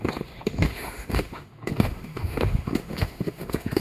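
Footsteps on a dirt footpath: an uneven run of soft steps, several a second.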